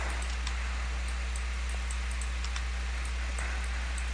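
Steady low electrical hum on the voice-chat microphone, with faint, scattered clicks of a computer mouse.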